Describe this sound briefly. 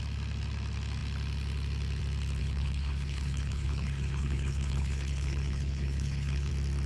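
P-51D Mustang's Merlin V-12 engine and propeller running steadily with a loud, deep drone, growing slightly louder over the stretch.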